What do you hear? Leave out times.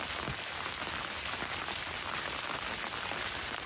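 Steady rain falling, with scattered individual drops tapping distinctly.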